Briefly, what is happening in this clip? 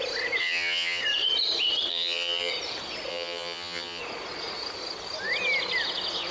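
Forest ambience of many small birds chirping and twittering over a steady high insect trill.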